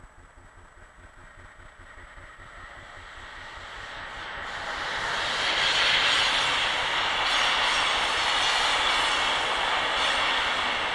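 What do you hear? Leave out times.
Passenger train hauled by a DB Class 101 electric locomotive passing close by on a curved track.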